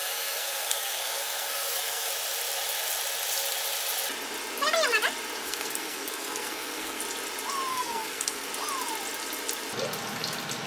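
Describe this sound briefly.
Tofu slices frying in oil in a pan, a steady sizzling hiss. The sound changes abruptly several times, with quieter kitchen sounds, a few light ticks and a few short high chirps in the later part.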